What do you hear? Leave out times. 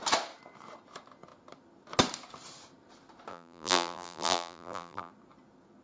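ASG Franchi SAS 12 spring-powered pump-action airsoft shotgun being worked and fired repeatedly: clusters of sharp clacks from the pump and action.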